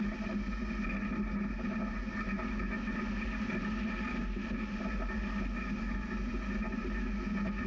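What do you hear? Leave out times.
Jeep driving on a rough dirt trail: a steady engine drone over the rumble of tyres on gravel.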